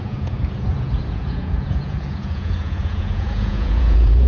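Fire engine's diesel engine running as the truck approaches, a low rumble that grows much louder over the last second and a half.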